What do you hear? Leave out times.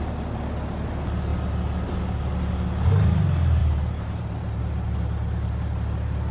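2024 BMW X5 facelift xDrive30d's 3.0-litre straight-six turbodiesel idling at the exhaust, with short throttle blips.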